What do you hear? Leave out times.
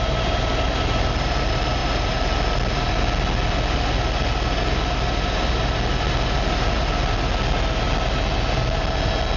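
Eurocopter B4 (EC130) single-turbine helicopter in cruise flight, heard from inside the cabin. A steady turbine whine made of several high tones sits over a deep, even drone from the rotor and engine.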